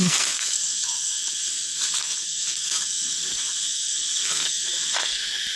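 Steady high-pitched chorus of insects, with a few faint crackles of dry leaves underfoot and a short low sound just after the start.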